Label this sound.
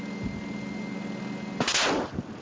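helicopter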